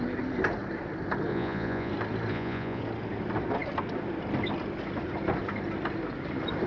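Land Rover Series four-by-four's engine running at low speed as it crawls along a rough dirt track, with a steady rumble and scattered short clicks and knocks.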